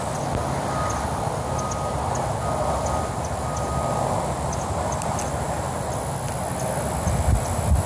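Outdoor ambience with a low, uneven wind rumble on the microphone, a single click about half a second in and a few soft bumps near the end.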